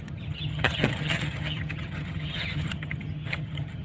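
A freshly caught small snakehead fish (kuravai) flopping and slapping on gravel and dry leaves, making scattered sharp taps and rustles, loudest about a second in.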